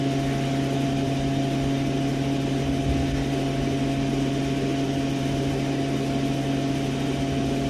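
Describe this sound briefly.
A steady low mechanical hum holding a few fixed tones, with an uneven rumble underneath.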